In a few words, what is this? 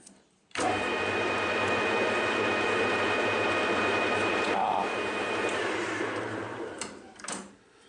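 metal lathe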